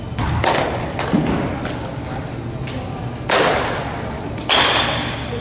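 Four sharp thuds of a softball being caught and thrown, each ringing on in the echo of a large indoor hall.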